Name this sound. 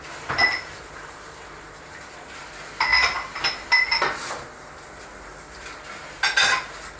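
dishes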